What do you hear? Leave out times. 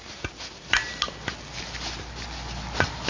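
Knife blade cutting and scraping in the grooves between the copper segments of a brushed DC motor's commutator, clearing out the slots. A few sharp metallic clicks, two with a brief ring.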